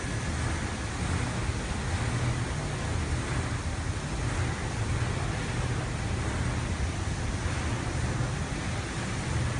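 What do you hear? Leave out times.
Automatic carpet washing machine running: a steady motor and pump hum under a continuous wet rushing noise as its rotating brushes scrub a rug under water jets.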